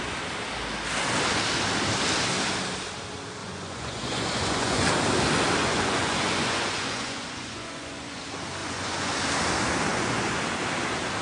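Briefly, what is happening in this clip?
Waves breaking and washing up a sandy beach.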